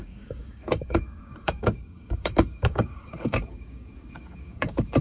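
Sharp plastic clicks and knocks from a 2017 Toyota Rush's cabin fittings being handled, with the rear-view mirror moved and the overhead sunglass holder flipped open and shut. About a dozen clicks come irregularly, some in quick pairs.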